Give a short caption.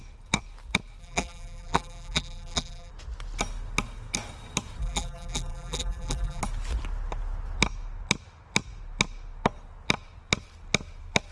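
Hammer blows on a wooden fence post, driving staples to fasten the fence wire.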